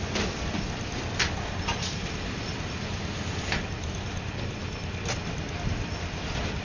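Sandbag-unloading conveyor machine running: a steady low engine hum with a few scattered sharp knocks.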